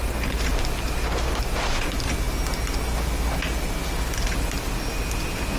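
Scattered clicks of a computer mouse and keyboard, a handful spread unevenly over several seconds, over a low steady hum.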